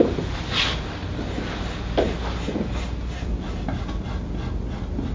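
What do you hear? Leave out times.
Paintbrush stroking and dabbing on a canvas.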